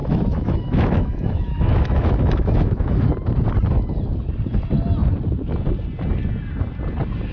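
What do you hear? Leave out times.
Wind buffeting the microphone in uneven gusts, a heavy low rumble that swells and eases throughout.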